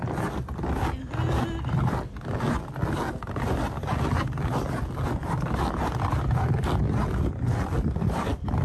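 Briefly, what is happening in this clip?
Footsteps crunching in fresh snow on a walking trail, with wind buffeting the microphone in a low rumble.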